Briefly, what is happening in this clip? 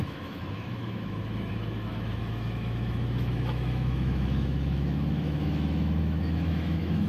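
Toyota Hiace van's engine heard from inside the cab while driving, with road noise.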